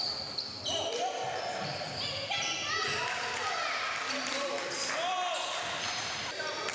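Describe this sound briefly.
A basketball being dribbled on a hardwood gym floor during live play, with players' voices and calls echoing around the large gym.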